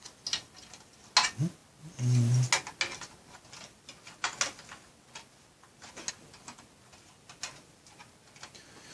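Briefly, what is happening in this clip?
Cables and plastic connectors being handled and pushed into place inside the sheet-metal chassis of an HP ProLiant MicroServer: scattered clicks, taps and rattles throughout.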